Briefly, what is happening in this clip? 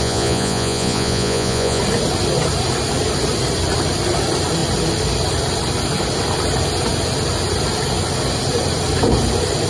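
Tap water running steadily from a faucet into a ceramic sink while wet clothing is rubbed and wrung by hand.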